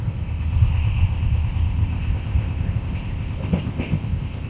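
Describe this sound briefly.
Passenger train running along the track, heard from inside the carriage.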